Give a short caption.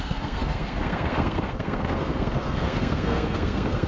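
Electric go-kart heard from the driver's seat at speed: a whine that rises and falls as it accelerates and brakes, tyres squealing through the corners, and a steady rumble over the bumpy concrete.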